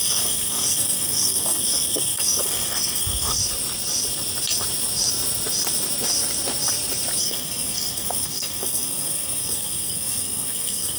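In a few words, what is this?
insects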